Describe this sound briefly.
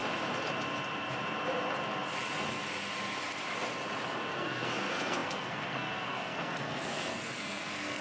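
Cup filling and sealing machine running.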